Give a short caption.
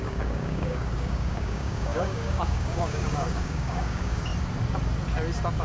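Scattered bits of people talking over a steady low background rumble.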